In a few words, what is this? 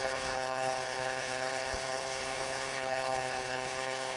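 chainsaw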